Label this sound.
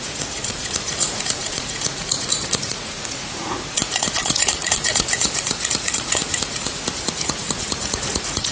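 scissors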